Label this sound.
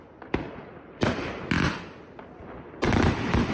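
fireworks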